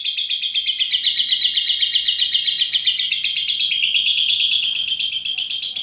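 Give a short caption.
A lovebird's long 'ngekek' chatter.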